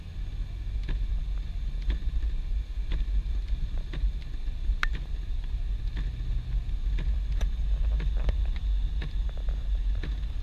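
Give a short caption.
Car driving on a snow-covered road, heard from inside the cabin: a steady low rumble with scattered sharp ticks and crackles throughout.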